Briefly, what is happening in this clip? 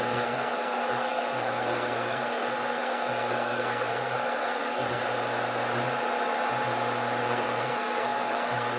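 Scotle IR360 rework station running a reflow preheat: a steady whoosh of its hot-air blowers and fans, with a faint steady whine.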